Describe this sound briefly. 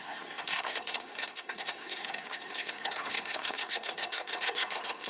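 Hand socket ratchet clicking rapidly as bolts are wound in and tightened, in runs of fast clicks with short pauses between strokes.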